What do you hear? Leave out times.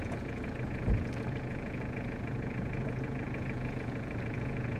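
Engine of a Mitsubishi 4x4 running steadily as it crawls through snow and muddy ruts.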